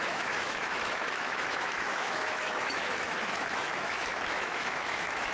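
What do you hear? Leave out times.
Studio audience applauding steadily after a punchline, with some laughter and cheering mixed in.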